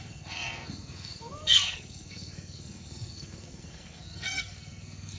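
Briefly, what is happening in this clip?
Red-breasted parakeets calling in an aviary: bursts of shrill, sweeping notes.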